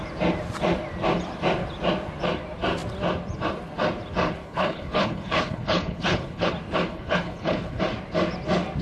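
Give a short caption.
Steam express locomotive 01 519 working under load.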